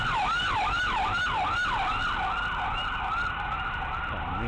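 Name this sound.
siren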